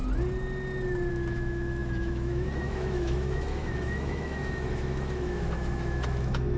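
Tractor diesel engine, heard from inside the cab, rising in revs about a third of a second in and then running at a steady high speed under heavy load, its pitch wavering slightly. The differential lock is engaged and a lower gear selected to pull the tractor out of wet, soft ground.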